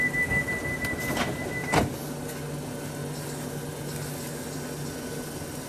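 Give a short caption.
London Overground Class 378 electric train standing at the platform with a steady low hum.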